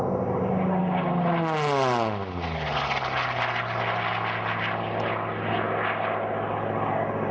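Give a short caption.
Unlimited-class piston-engine racing warbird at full power, flying two low passes. Each pass builds to a peak.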